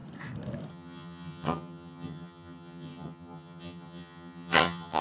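Scattered light ticks and taps over a faint hiss, with two sharper knocks close together about four and a half seconds in.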